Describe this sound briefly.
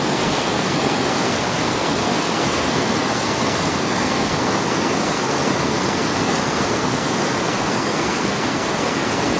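Loud, steady rush of whitewater: river rapids pouring over a rock ledge.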